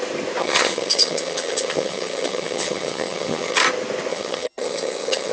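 Sharp metallic clicks and light ticks of engine parts and hand tools being handled during reassembly of a small car engine's timing-belt end, the loudest about three and a half seconds in, over a steady background hum.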